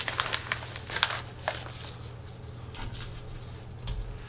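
A yellow padded paper mailer being torn open by hand: quick crinkling and tearing crackles through the first couple of seconds, then quieter, sparser rustling.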